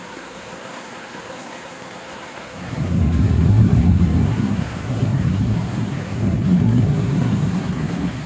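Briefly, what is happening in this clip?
Steady heavy rain falling on a corrugated metal roof.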